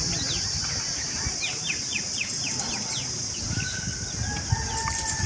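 Outdoor ambience: many quick falling bird chirps over a steady high hiss, with a longer held bird call about four seconds in. Soft low thumps come near the end.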